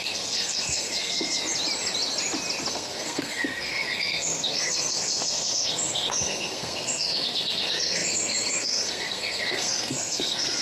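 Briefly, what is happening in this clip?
Dawn chorus: many songbirds singing at once, dense overlapping trills and chirps that go on throughout, with a couple of faint knocks.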